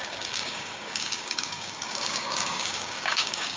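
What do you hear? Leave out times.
Paper cover sheet on a diamond painting canvas rustling and crackling as hands slide and smooth it, with a few sharp crinkles.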